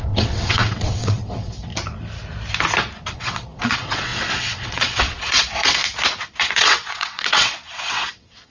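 Paper packaging being handled and opened by hand: crinkling and rustling with a run of sharp clicks and taps. It cuts off suddenly near the end.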